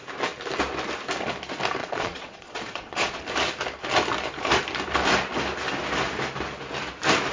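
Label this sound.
plastic bag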